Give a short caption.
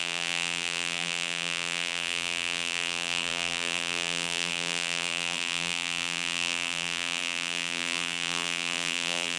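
High-pressure wand of a self-service car wash spraying pre-wash soapy foam onto a car.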